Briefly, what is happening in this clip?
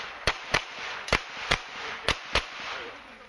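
Gunshots fired in pairs on a practical-shooting stage: three double taps.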